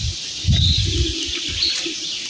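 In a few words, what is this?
footsteps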